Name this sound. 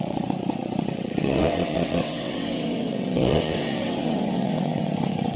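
chainsaw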